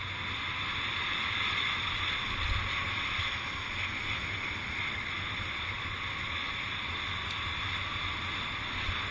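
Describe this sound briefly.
Steady rushing noise of a mountain bike descending a paved road at speed: wind over the camera's microphone and tyres rolling on asphalt.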